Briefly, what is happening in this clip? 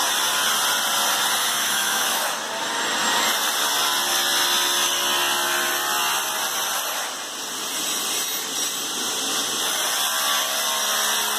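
Bosch rotary hammer with a chisel bit running steadily as it chips glued-down wood flooring off the subfloor, easing off briefly a few times.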